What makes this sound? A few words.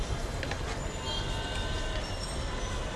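street noise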